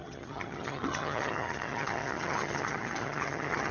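Arena crowd chatter with the quick footfalls of a group of dancers in sneakers jogging across a hardwood basketball court, heard as many short, sharp ticks.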